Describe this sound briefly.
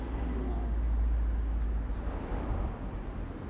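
Road traffic ambience: a few cars passing on the road, each swelling and fading, over a steady low rumble of wind on the microphone.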